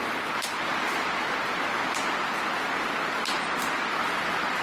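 Steady wash of road traffic noise, broken by three short, sharp clicks about a second and a half apart.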